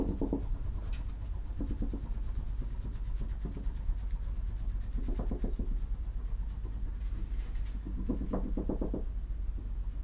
Recordings in the Garage, Malvern, Worcestershire, UK - Hedgehog
The recorder is inside the garage while the door is open expecting thunder during an overnight recording. A hedgehog enters, explores and leaves.
MixPre 6 II with 2 x Sennheiser MKH 8020s.